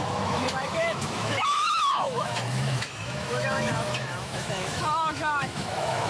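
A girl's voice calling out and laughing, with one long cry that rises and falls about two seconds in, over the steady noise of a Zipper carnival ride.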